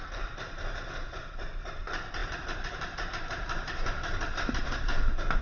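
Paintball markers firing in rapid strings of pops, growing louder over the last two seconds, with a couple of sharper cracks near the end.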